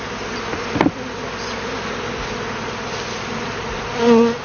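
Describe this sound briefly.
Honeybees buzzing in numbers around an open hive, a steady hum.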